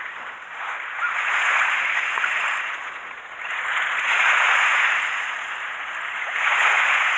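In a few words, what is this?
waves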